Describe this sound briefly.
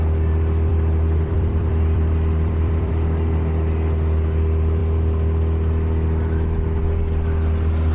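Parsun 20 hp four-stroke outboard motor running steadily at full throttle, driving an inflatable boat upstream against the current, with water rushing past the hull.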